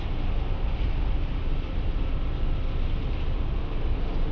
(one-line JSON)
{"title": "Berlin, Plänterwald, Spree - winter evening ambience", "date": "2018-02-09 18:35:00", "description": "place revisited on a winter Friday evening. No sounds from coal freighters shunting, but the busy concrete factory\n(SD702, MHK8020 AB)", "latitude": "52.49", "longitude": "13.49", "altitude": "23", "timezone": "Europe/Berlin"}